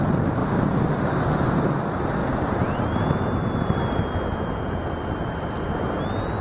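Wind and propeller rush on the onboard camera microphone of an electric FPV radio-control plane in flight. About two seconds in, the electric motor's thin whine rises in pitch, then steps higher twice near the end as the motor speeds up.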